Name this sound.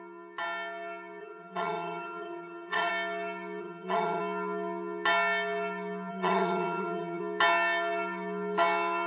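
church bell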